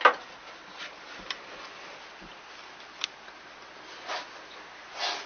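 Hands working rubber coolant hoses and their fittings off an engine's water neck: a sharp click about a quarter second in, a few light ticks, then two soft rubbing swishes near the end.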